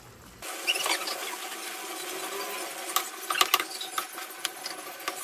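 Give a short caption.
Chopsuey cooking in a frying pan on a gas stove.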